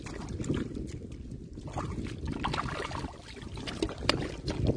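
Hands splashing and sloshing through shallow muddy water while grabbing fish, with scattered sharp splashes and knocks over a steady low rumble.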